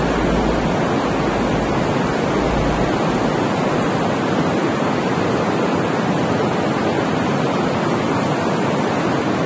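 Steady rushing of the underground Reka river.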